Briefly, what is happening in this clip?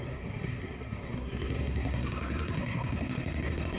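Street traffic at an intersection: the engines of passing vehicles.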